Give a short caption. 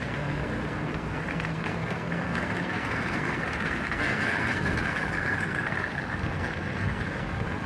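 Castor wheels of rolling partition screens rattling and rumbling over stone paving as the screens are pushed across a plaza.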